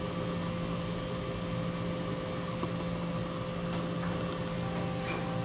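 Steady faint electrical hum, mains hum on the recording, with a faint click about four and a half seconds in.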